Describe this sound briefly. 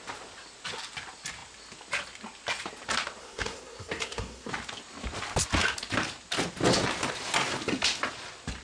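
Footsteps crunching and knocking over a debris-strewn floor, uneven in pace.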